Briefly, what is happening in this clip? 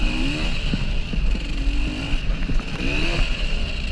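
KTM EXC 300 two-stroke enduro engine, heard from on board, revving up and down again and again as the bike is ridden hard over a dirt track.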